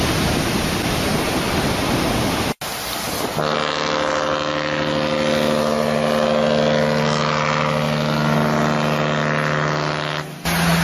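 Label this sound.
ship horn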